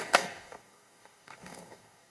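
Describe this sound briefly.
Handling noises.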